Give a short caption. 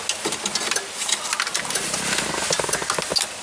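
Scattered light clicks, taps and rattles of a VAZ-2101 instrument cluster housing and its wiring plugs being handled as it is pulled out of the dashboard.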